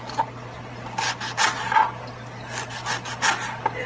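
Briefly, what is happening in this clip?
Kitchen knife slicing a leek into rounds on a plastic cutting board: a dozen or so sharp, irregular taps of the blade striking the board.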